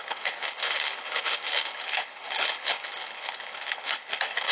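Scattered sharp clicks and taps from a small reindeer antler block being handled against a work mat, about seven in all, with the loudest about half a second in, a little after two seconds, and two close together near the end.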